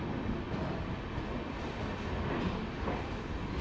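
Passenger train rolling slowly into the station, heard from on board: a steady, loud rumble of the moving coaches.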